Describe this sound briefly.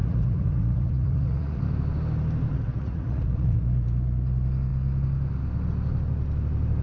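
Straight truck's engine droning inside the cab as it drives through town, its pitch stepping up and down several times as it changes speed.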